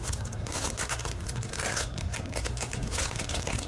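A clear plastic packaging sleeve crinkling as it is handled and opened, with a rapid, irregular run of crackles.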